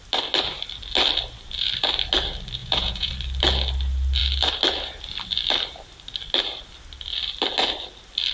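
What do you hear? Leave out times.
Fireworks bangs and crackles replayed through a phone's small speaker.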